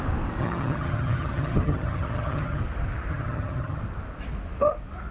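Wind rumbling on the microphone of a moving bicycle ride, with a short high-pitched sound about four and a half seconds in.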